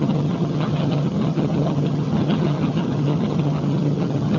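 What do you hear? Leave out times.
Steady rumble of a running vehicle on an old, worn film soundtrack, with faint ticking through it and no break.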